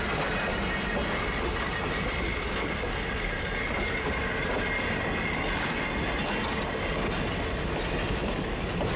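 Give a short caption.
Passenger train cars rolling past close by: steel wheels clicking over rail joints, with a faint squeal from the wheels at times.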